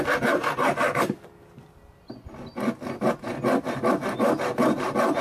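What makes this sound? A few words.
hand saw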